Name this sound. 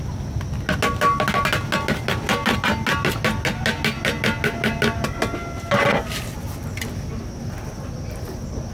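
rooster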